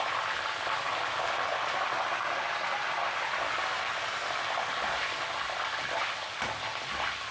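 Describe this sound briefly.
Fresh curry leaves dropped into hot oil in a kadai with frying green chillies.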